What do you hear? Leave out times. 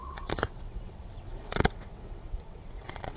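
Sharp scissors snipping through a hen's long flight feathers to clip her wing: several quiet, crisp cuts at irregular intervals.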